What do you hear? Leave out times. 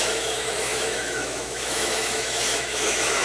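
Radio-controlled drift cars sliding on a smooth concrete floor.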